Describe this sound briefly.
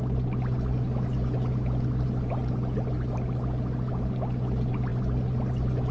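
Aquarium ambience, heard as from inside the tank: a steady low hum with a continuous fine bubbling crackle.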